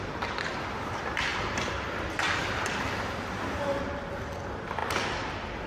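Ice hockey play on the rink: about five sharp clacks of sticks and puck spaced irregularly over steady rink noise.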